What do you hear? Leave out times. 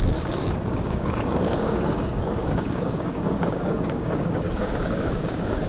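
Steady low rumble and running noise of a large vehicle in motion.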